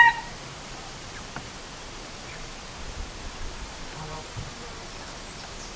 Backyard animals next to a mountain cabin aside a river